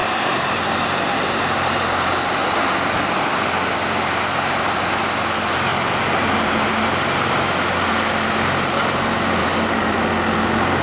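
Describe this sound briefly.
Engine of a wheeled hydraulic log loader running steadily while its grapple boom lifts and swings logs, its speed shifting a little now and then.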